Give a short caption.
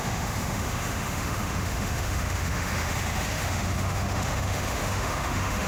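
Road traffic passing on a street: cars going by over a steady low engine hum.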